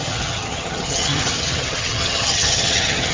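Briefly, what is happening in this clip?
Mountain bike riding downhill onto an asphalt road: continuous tyre and wind noise.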